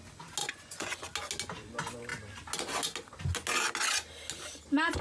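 Metal spoon clinking and scraping against a perforated metal momo steamer tray as steamed dumplings are lifted off it: scattered clicks and short scrapes. A voice starts near the end.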